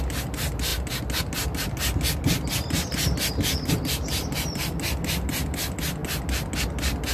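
Hand trigger sprayer pumped rapidly, putting out fast, evenly spaced hisses of fallout remover onto an alloy wheel, about five to six sprays a second.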